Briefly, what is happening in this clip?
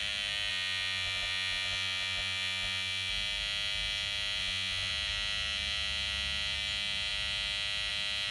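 Philco Dual Action Maxx PCR12P hair clipper's motor running steadily at about 6,100 rpm, a constant high-pitched buzz. The machine has been freshly cleaned after running stiff.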